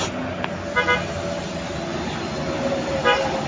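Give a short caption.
A few short vehicle horn toots, in ones and twos, over the steady running of passing traffic engines.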